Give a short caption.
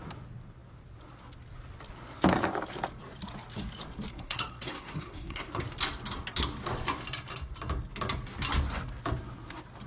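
Metal chain and fittings clinking and rattling with scattered knocks as a dead buck is chained to a pickup's steel dog box, over a steady low hum.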